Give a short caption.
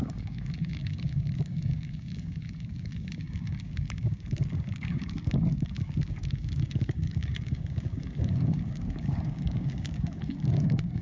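Underwater sound from a camera held by a snorkeler.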